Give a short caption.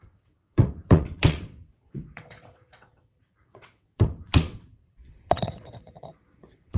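Roasted chestnuts being dropped one or a few at a time into a glass bowl.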